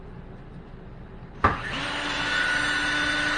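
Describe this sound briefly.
Ryobi cordless drill-driver backing screws out of a stove's sheet-metal cooktop.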